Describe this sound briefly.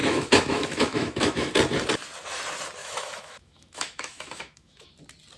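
Kraft wrapping paper rustling and crinkling as it is handled and folded around a gift box.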